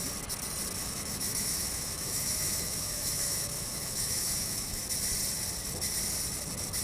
lehrter bahnhof (hbf): aufzugansage, untergeschoss, gleis - rolltreppe / escalator
19.02.2009 19:15 moving escalator, little noise caused by mechanical friction, changing speed